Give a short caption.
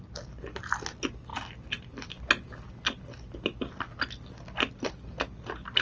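Crispy fried chicken wings being bitten and chewed: many sharp crunches of the fried batter, with chewing between bites.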